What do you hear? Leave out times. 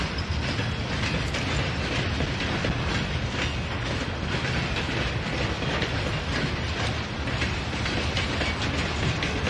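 Freight train of covered hopper cars rolling steadily past, with a continuous rumble and light clicking of the wheels on the rails.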